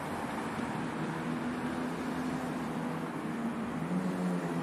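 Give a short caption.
Busy city road traffic: cars and buses passing, a steady rush of tyre and engine noise.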